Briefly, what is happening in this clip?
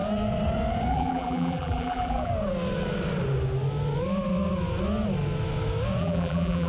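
Motors and three-blade props of a 5-inch FPV quadcopter (2205 2500KV brushless motors) whining in flight, the pitch rising and falling with the throttle.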